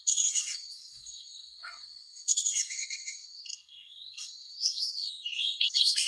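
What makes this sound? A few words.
bird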